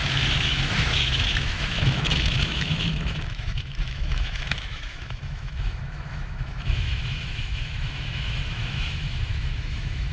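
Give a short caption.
Freefall wind rushing hard over the microphone of a skydiver's body-mounted camera.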